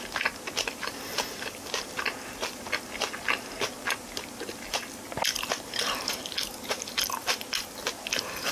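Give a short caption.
Close-up crunching and chewing of a crispy Korean kimchi pancake (kimchijeon), heard as many short sharp crackles.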